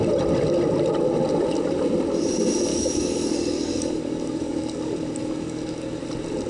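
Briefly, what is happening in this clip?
Scuba diver breathing through a regulator, heard underwater.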